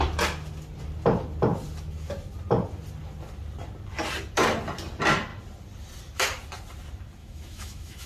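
Scattered light knocks and clunks of wood and fittings being handled at a miter saw station, about eight in all, the loudest around the middle, over a faint low hum.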